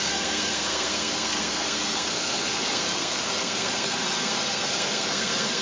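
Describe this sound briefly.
Dramm TracFOG PTO-driven fogger running on a tractor and blasting fog out of its nozzle, a loud, steady rushing hiss with the tractor's engine running underneath.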